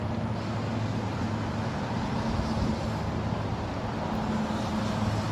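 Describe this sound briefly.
Steady hum of road traffic.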